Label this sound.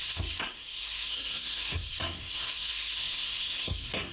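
spray gun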